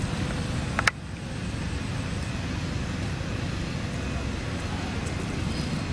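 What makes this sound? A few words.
ambience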